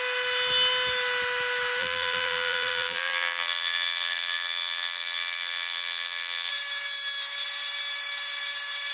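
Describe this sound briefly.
Dremel rotary tool with a sanding disc running as a steady high whine while it grinds clearance into an engine oil-pan baffle.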